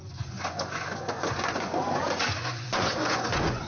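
Skateboard wheels rolling over concrete paving slabs, with several sharp clacks of the board, the loudest about three seconds in.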